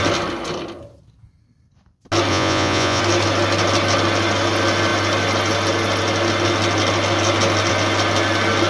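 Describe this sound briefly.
Metal lathe running with its chuck spinning, turning down the head of a stainless steel cap head bolt: a steady machine hum.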